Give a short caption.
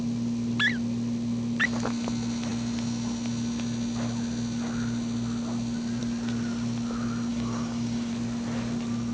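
A steady low electrical hum, with faint high squeaks from newborn Maltese puppies as they nurse.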